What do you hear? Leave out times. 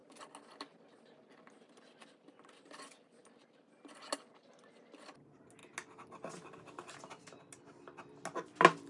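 Craft knife scoring and cutting a thin wooden strip along a steel ruler: scattered light scratches and clicks.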